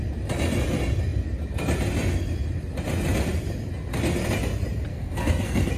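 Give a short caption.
Freight train of covered hopper cars rolling past: a steady low rumble of steel wheels on rail.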